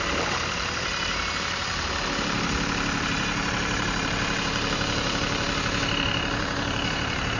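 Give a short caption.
John Deere tractor's diesel engine running steadily as the tractor creeps forward.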